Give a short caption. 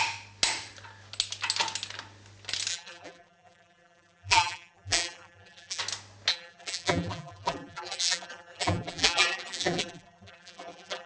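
Click-type torque wrench ratcheting and clicking as tractor cylinder head stretch bolts are tightened one after another to 10 kg·m. Each sharp click is the wrench's signal that the set torque is reached.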